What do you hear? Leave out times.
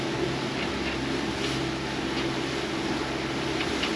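Leopard 45 catamaran's inboard diesel engine running steadily under way, an even low drone.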